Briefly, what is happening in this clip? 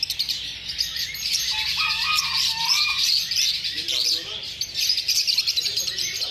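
A cage of lovebirds chattering: a dense, continuous stream of short, high chirps from many birds at once.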